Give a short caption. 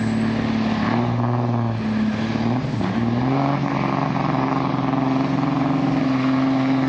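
Semi truck's diesel engine working hard under load while pulling a sled, with a high turbo whistle climbing and holding.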